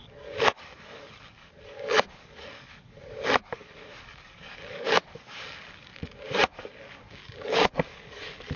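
A hinged lever knife, its blade bolted at the tip to a wooden cutting board, chopping a bunch of fresh green stalks and leaves. Seven slow strokes, about one every second and a half, each a short crunch through the stalks ending in a sharp knock of the blade on the board.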